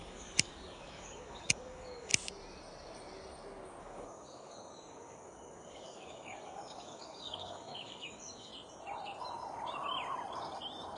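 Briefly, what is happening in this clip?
Outdoor ambience of birds chirping over a steady high insect hum.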